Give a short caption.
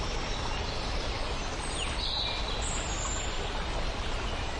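Outdoor ambience track: birds chirping in short, high, irregular calls over a steady hiss.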